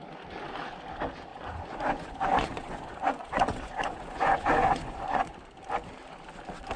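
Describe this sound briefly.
Mountain bike in motion.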